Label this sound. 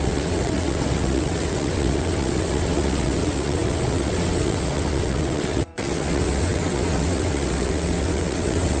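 boat engine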